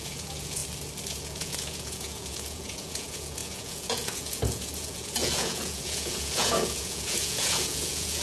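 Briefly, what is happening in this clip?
Fried rice sizzling in a steel wok while a metal spatula stirs and tosses it. The spatula scrapes and knocks against the wok again and again.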